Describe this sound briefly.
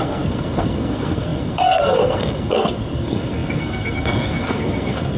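A titanium lid is fitted onto a titanium cook pot.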